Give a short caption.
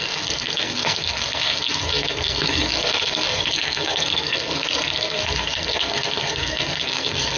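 Hot oil sizzling steadily around a whole masala-coated stuffed chicken shallow-frying in a pan.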